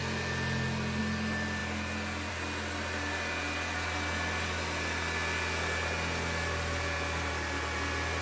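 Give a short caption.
A 1960 Hoover Convertible Model 31 upright vacuum cleaner running steadily while vacuuming: a loud, even motor hum with a thin high whine above it, swelling slightly in loudness now and then.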